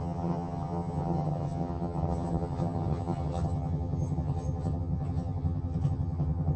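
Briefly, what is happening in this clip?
Yamaha sport motorcycle engine running as the bike rolls along.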